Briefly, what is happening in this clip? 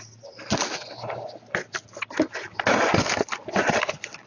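Handling of trading cards and a cardboard card box.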